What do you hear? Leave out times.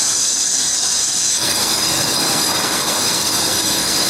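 VTC60 CNC vertical lathe running with a wheel hub spinning in its chuck: a steady mechanical noise with high-pitched whining tones. The sound changes abruptly a few times.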